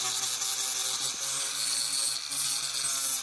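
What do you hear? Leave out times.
Electric angle grinder with a sanding disc running against a geomembrane pond-liner patch, sanding the surface clean so the extrusion weld will bond.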